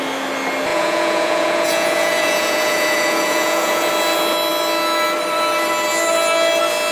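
Trim router in a benchtop router table, rising to full speed at the start and then running steadily with a high whine. About one and a half seconds in, its Roman ogee bit starts cutting the edge of a small wooden piece fed along the fence, which adds a hissing cut noise that stops just before the end.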